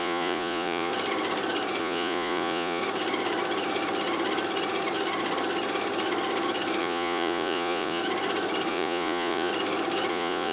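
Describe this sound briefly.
Home-movie film projector running with a steady mechanical clatter, unchanged across the picture cuts.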